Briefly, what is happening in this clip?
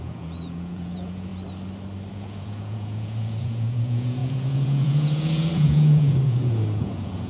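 Motor vehicle passing on a nearby road.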